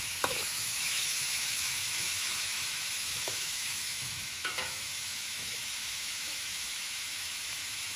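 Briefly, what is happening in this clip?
Sliced pork belly sizzling in a steel wok, stir-fried with a metal spatula that scrapes and knocks against the pan at irregular moments.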